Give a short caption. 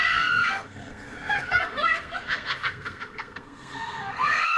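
Evil disembodied laughter from the monster in the mirror.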